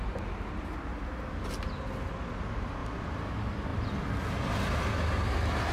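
Road traffic running steadily, a low rumble that grows louder over the last couple of seconds.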